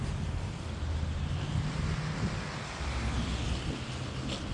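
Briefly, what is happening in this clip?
Wind buffeting the microphone in uneven low rumbles, over a steady hiss of sleet and rain falling on wet pavement.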